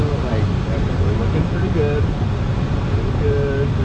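Steady rush of air past a Schleicher ASK 21 glider's canopy, heard from inside the cockpit on final approach to landing: a dense low rumble with no engine note. Brief bits of voice come through it a few times.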